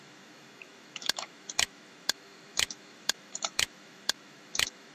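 Sharp computer-mouse clicks, evenly spaced about twice a second from about a second in, with short scratchy rustles between them.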